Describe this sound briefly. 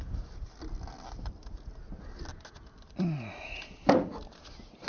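Metal clunks and scraping as a car alternator is worked by hand into its engine mounting bracket.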